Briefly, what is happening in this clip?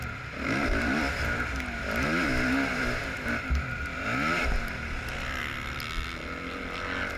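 2015 Honda CRF450R's single-cylinder four-stroke engine revving up and dropping off again and again as the bike is ridden hard around a dirt motocross track, with wind on a helmet-mounted microphone. Occasional sharp thumps are heard.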